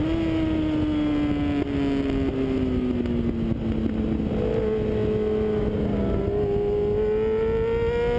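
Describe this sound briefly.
Yamaha sport motorcycle's engine heard from on board.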